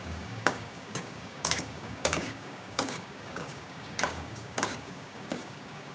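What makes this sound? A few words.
spoon and pot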